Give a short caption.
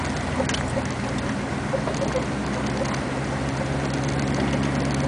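Inside the cab of a 1991 GMC diesel Suburban rolling slowly along a rough dirt trail: the diesel engine's steady low drone, with light rattles and clicks from the truck bouncing over the ground.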